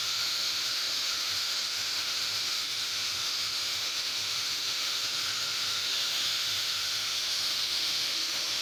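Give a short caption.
Marinated chicken slices sizzling steadily in ghee on a hot tawa.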